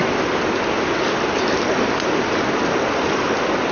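Open wood fire burning under fish grilling on a bamboo rack: a steady hiss with a couple of sharp crackles, one clear pop near the middle.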